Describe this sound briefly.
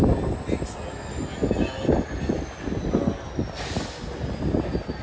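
Freight train cars and locomotive: a steady low rumble with many irregular clanks and knocks.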